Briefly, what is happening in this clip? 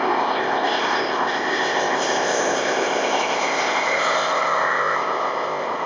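Jet engines of a four-engined Boeing 747-200 freighter on landing approach, flying overhead.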